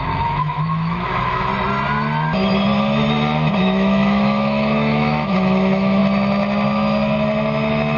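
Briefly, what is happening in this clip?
Porsche 911 GT3 race car's flat-six engine heard onboard.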